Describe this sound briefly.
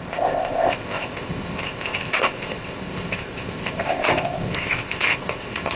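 Scattered light clicks, taps and rustles of flat-pack furniture parts and cardboard packaging being handled during unpacking.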